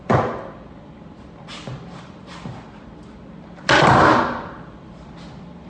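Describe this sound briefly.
Skateboard being popped and landing on a concrete garage floor during ollie attempts.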